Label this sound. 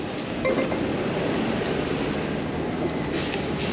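ambient noise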